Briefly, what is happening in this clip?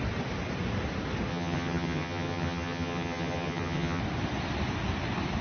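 Muddy flash-flood torrent rushing past in a steady, loud noise.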